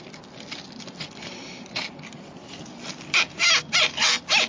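A few light clicks of hose-clamp pliers on the hose clamp. About three seconds in comes a rapid run of loud rubbery squeaks, about three a second, as the old breather hose is worked back and forth on the rusty steel fuel filler tube.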